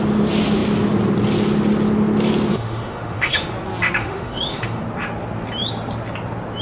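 A steady low hum with repeated bursts of rustling noise that cuts off about three seconds in. After it, a bird chirps: a short, sharply rising call repeated about once a second, with a few light clicks between.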